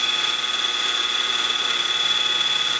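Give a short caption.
PM-940 CNC mill spindle running with a steady high whine while milling 45-degree chamfers in UHMW plastic.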